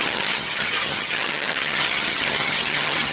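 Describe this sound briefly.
Tent flysheet fabric rustling as it is lifted and handled.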